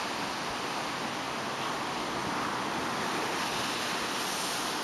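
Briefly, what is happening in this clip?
Low ocean waves breaking and washing up a beach.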